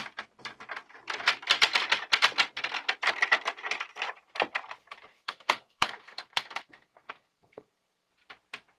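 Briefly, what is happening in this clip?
Hard plastic parts of a toy pinball game being handled and pressed into place.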